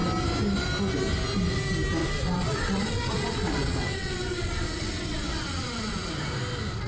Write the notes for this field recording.
strange sounds in tram #6 while driving downhill